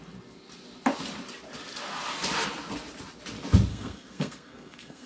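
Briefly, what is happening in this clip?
A person handling belongings: a few sharp knocks as a plastic bag and its contents are set down on a table.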